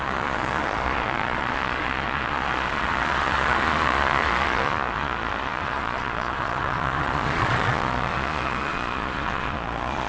Poteries, Strasbourg, France - Autoroute A351
enregistrement réalisé par l'atelier périscolaire SON de la maille Jacqueline (par Imen et Aliyah)
24 March 2014